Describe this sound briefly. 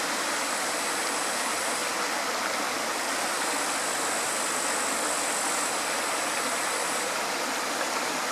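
Steady rushing noise of flowing water.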